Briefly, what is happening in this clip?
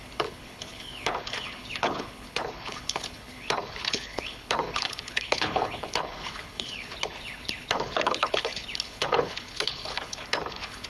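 A Brightleaf chopper knife chopping through thin, dry hardwood sticks on a wooden block.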